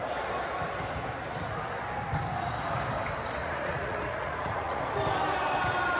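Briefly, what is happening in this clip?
Indoor volleyball gym ambience: a continuous mix of many players' voices calling across several courts, echoing in the large hall. Sharp smacks of volleyballs being hit stand out a few times.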